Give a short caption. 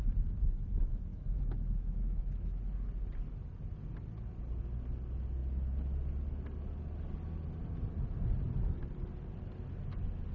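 Inside a moving car on a wet road: a steady low rumble of engine and tyres, with a few faint clicks.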